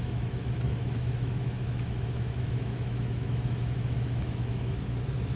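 Steady low hum over a faint even hiss, unchanging throughout: background room tone with no distinct event.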